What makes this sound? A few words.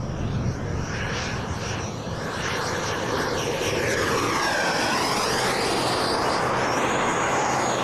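RC jet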